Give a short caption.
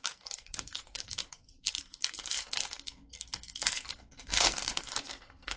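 Trading-card pack wrapper being torn open and crinkled.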